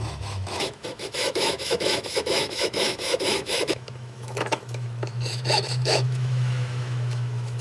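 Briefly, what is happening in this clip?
Jeweller's piercing saw cutting through a scribed metal plate on a wooden bench pin: fast, even back-and-forth strokes in two long runs with a quieter pause between them, and a single sharp click in the pause.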